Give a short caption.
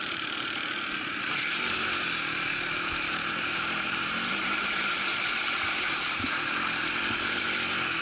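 Quad bike engine running under way over a rough track, its pitch rising and falling with the throttle, with a steady rushing noise over it.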